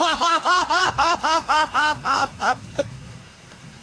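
A man laughing: a long run of "ha" syllables, about four a second, each rising and falling in pitch, which stops about two and a half seconds in.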